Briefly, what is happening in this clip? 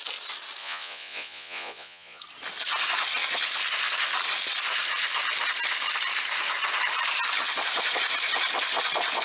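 Strong jet of water from a garden hose spraying into a shallow rock-lined pond, hissing and splashing steadily.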